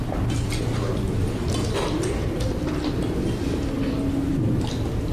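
Soft scattered clicks and wet squishes of fingers mixing rice with dal on steel plates, faint and irregular.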